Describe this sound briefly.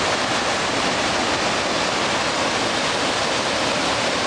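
Creek running high with winter flow, its water rushing over bedrock ledges and small cascades in a steady, even rush of whitewater.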